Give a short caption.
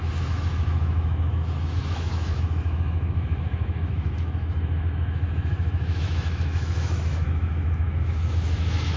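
Steady low drone of a towboat's engines pushing a barge across calm bay water, with small waves washing softly at the shore now and then.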